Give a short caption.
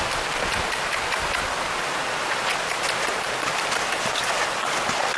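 A young horse walking on frozen dirt, wearing a western saddle: scattered light hoof taps and tack clicks.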